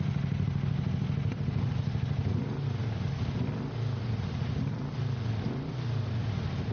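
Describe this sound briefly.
Triumph 750 parallel-twin motorcycle engine running steadily.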